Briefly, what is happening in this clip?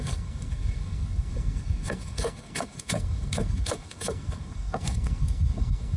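Knife chopping on a cutting board.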